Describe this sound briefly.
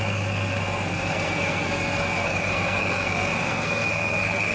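Diesel engine of an eight-wheeled off-road trial truck running steadily under load as it climbs a dirt mound.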